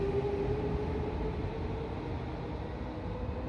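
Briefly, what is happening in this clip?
Electric commuter train accelerating: the traction motors give a whine that rises steadily in pitch over the rumble of the wheels.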